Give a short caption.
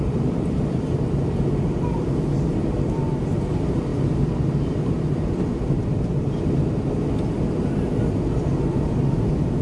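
Steady cabin noise inside an Airbus A320-232 airliner in descent: the low rumble of airflow over the fuselage and wing mixed with the drone of its IAE V2500 turbofan engines, with a steady low hum.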